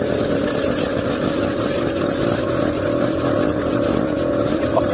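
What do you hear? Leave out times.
Small air compressor running steadily to feed an airbrush, with the hiss of air and paint spraying from the airbrush.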